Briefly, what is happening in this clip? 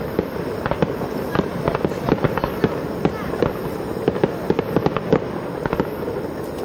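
Starmine fireworks display.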